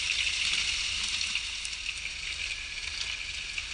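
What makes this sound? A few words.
flapping fish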